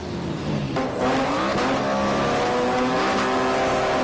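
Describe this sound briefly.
Drag race cars revving hard and launching, their engine notes climbing and falling again and again across several clips, with some tire squeal.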